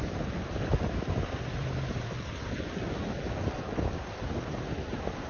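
Wind buffeting the phone's microphone, over the rush of swift river water splashing against shoreline rocks.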